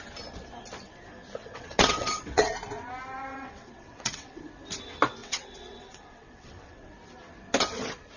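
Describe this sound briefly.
Hand tools knocking and clinking on a steel frying pan during repair: a dozen or so separate sharp metallic strikes.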